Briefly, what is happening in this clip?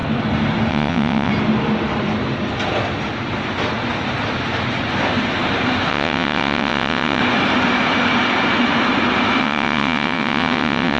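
Freight train hauled by an FS E652 electric locomotive passing close by, a long string of hopper and empty flat wagons rolling over the rails with a steady rumble and rattle.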